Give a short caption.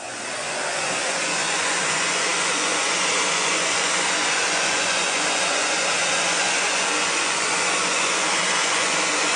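A 300–500 degree heat-molding gun switches on with a click.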